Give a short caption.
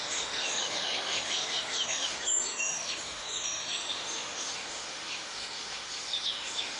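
Wind chimes ringing over a steady bed of outdoor ambience, with a few brighter chime strikes.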